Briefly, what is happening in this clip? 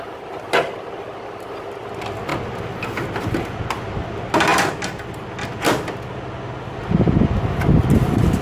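Sharp air conditioner running with a steady hum, among scattered clicks and knocks.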